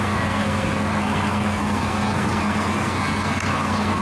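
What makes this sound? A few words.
ambient hum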